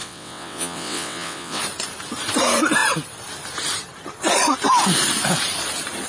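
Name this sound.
voice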